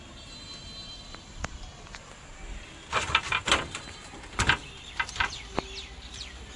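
A knife cutting peeled cucumbers against a cutting board in a steel tray: a run of sharp, irregular taps and clicks starting about three seconds in.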